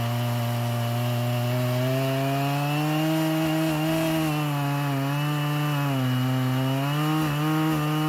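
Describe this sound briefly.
Stock Husqvarna 3120XP chainsaw's big two-stroke engine running at full throttle in a long, deep cut through a large log, its pitch sagging and recovering as the chain loads up in the wood.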